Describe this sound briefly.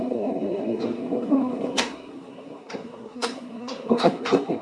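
Running sound of a Seibu 2000 series electric train.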